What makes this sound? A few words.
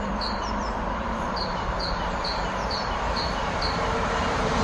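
bird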